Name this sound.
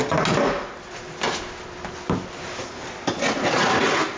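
metal tubing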